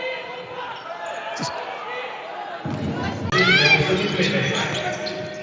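Basketball arena game sound: a quiet crowd hum with a single knock about one and a half seconds in. From a little past halfway it grows louder, with crowd noise, a basketball bouncing on the hardwood court and a few short rising squeaks.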